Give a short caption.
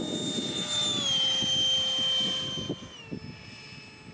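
Electric ducted fan of a 90 mm Starmax Alpha Jet RC model jet.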